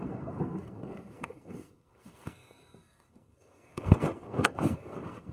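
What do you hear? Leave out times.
Handling noise in a small plastic fishing boat: rustling and wind on the microphone.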